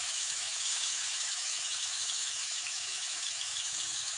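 Yogurt-marinated chicken pieces frying in hot oil in a kadhai on high flame: a steady sizzling hiss as more pieces are laid into the pan.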